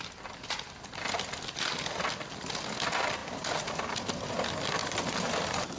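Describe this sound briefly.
Footsteps crunching on a gritty, snow-dusted road.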